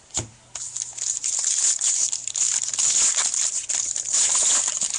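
Foil hockey card pack wrapper being torn open and crinkled by hand: a dense crackling from about a second in until near the end.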